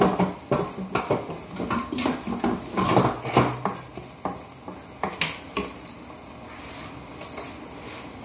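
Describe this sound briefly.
A spatula scraping and knocking in a non-stick wok as chopped onion and tomato are stirred and sautéed, over a steady sizzle.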